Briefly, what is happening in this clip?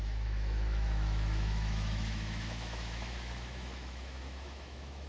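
Cars driving through deep floodwater flowing across a road, with a steady rush of water underneath.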